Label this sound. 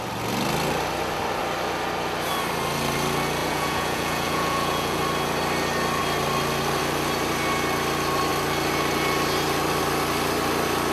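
sawmill engine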